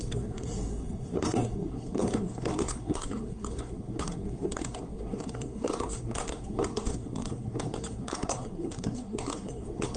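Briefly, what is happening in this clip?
Raw uncooked rice grains being crunched and chewed: a long run of sharp, irregular crunches.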